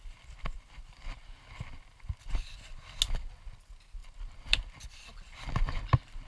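Footsteps crunching and shuffling through dry fallen leaves, with irregular sharp snaps and knocks.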